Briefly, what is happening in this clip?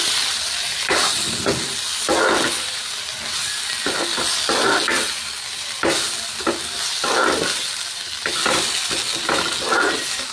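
Fiddlehead fern shoots sizzling as they are stir-fried in a wok, with a metal ladle scraping and knocking against the pan many times as they are turned.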